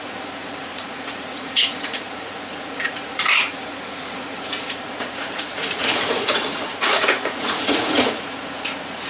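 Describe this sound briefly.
Eggs being cracked into a small ceramic ramekin: scattered sharp taps and clinks of shell and crockery on the counter.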